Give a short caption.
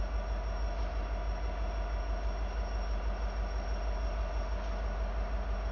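BNSF diesel freight locomotives rumble steadily past.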